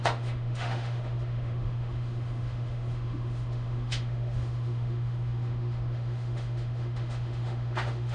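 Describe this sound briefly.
Cables, fans and metal parts being handled inside an opened desktop computer case.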